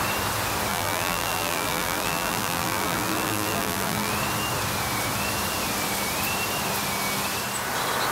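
Steady outdoor background noise with a low hum, and a faint high tone that rises and falls about once a second before stopping near the end.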